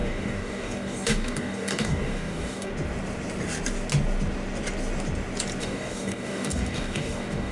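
Glossy Donruss Choice basketball cards flipped through and slid against one another by hand, making scattered sharp clicks and snaps, the loudest a little under a second in, over a faint steady hum.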